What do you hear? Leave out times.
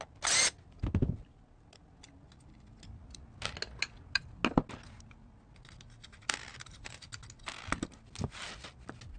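Hands taking apart a guitar pedal in a die-cast aluminium 1590BB enclosure: a small screwdriver, the back plate coming off, screws, nuts and washers clinking, and the circuit board being handled.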